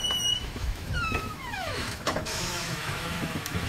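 A door creaking on its hinges: a short high squeak held at one pitch, then a longer squeal that falls steeply in pitch, with a few light clicks after.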